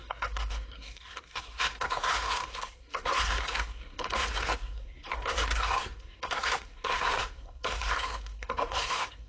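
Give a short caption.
Metal spoon scraping and scooping through dry, flaky freezer frost on a tray, stroke after stroke in quick succession.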